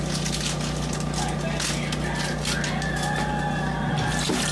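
Kitchen clatter: scattered light clicks and clinks of cookware and utensils over a steady low hum, with a couple of louder knocks near the end.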